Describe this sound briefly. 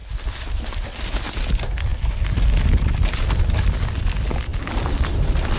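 Mountain bike riding fast down a forest trail: wind buffeting the action camera's microphone in a heavy low rumble, over the clatter of tyres on dirt and leaves and the bike's rattling.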